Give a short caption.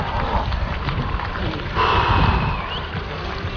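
Wind buffeting an action-camera microphone and water splashing around a dragon boat whose crew is sitting still with paddles in the water, not stroking.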